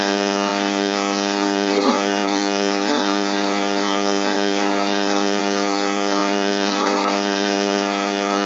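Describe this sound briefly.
Steady electrical hum with many evenly spaced overtones, giving it a buzzy edge. It is a low, constant background with no speech.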